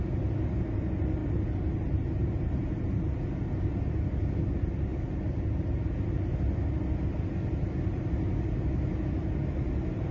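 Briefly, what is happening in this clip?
Boat engine running steadily under a steady wash of water noise.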